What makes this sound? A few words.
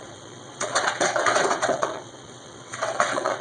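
plastic bottle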